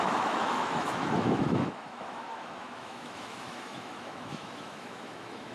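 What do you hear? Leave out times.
Street traffic: a vehicle passing by.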